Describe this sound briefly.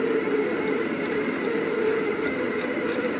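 Rostock delta 3D printer's stepper motors whirring as the print head moves.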